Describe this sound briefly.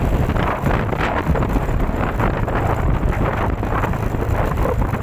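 Typhoon winds blowing hard, with a steady rush of noise and a constant low rumble of wind buffeting the microphone.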